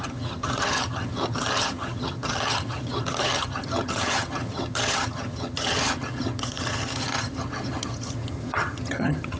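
Chef's knife dicing an onion on a wooden cutting board: crisp slicing cuts through the onion and onto the board at a steady pace of about two to three a second. The cutting stops about seven seconds in, followed by a single sharp tap.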